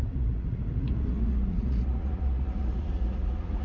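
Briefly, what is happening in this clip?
Footsteps and clanks on the steel steps of a John Deere 9760 STS combine.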